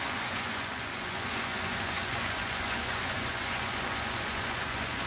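Fountain water gushing and splashing steadily into its pool, a loud, even rushing.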